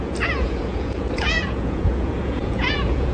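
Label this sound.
cat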